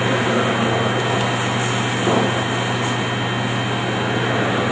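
Steady low hum with a constant fan-like hiss, and a faint soft knock about two seconds in.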